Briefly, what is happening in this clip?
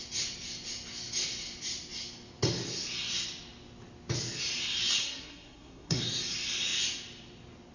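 Everyday objects played as percussion on an amplified tabletop.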